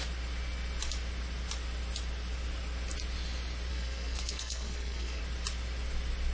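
Computer mouse clicks, about a dozen at irregular intervals, several in quick pairs like double-clicks, over a steady low hum.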